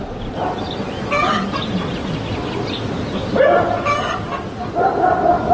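Poultry calling in the background: a few separate calls, the loudest about three and a half seconds in.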